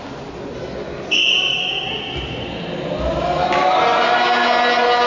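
A referee's whistle sounds once for about a second, a little over a second in, over gym noise with a bouncing basketball. Then a crowd of voices swells into a sustained chant that grows loud toward the end.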